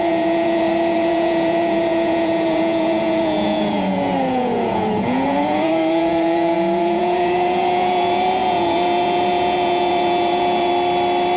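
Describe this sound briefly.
CFMoto UForce 600 side-by-side's single-cylinder engine running at a steady road-cruising pitch.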